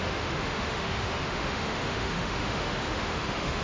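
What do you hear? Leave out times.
Chilliwack River running high and fast in flood after torrential rain: a steady, unbroken rush of water.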